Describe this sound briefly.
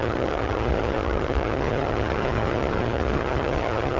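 Steady rush of a river rapid, a loud even hiss of fast water.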